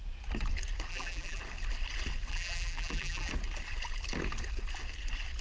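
Water splashing and sloshing against a kayak, with irregular sharp splashes or knocks every second or so over a steady rush of water.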